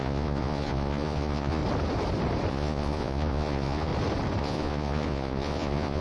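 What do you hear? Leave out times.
Passenger train running at speed, heard from an open window as a loud, steady rush of rail and wheel noise with wind buffeting the microphone.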